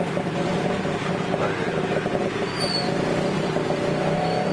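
Tuk-tuk's small engine running steadily under way, heard from inside the open passenger cab, its pitch wavering slightly near the end.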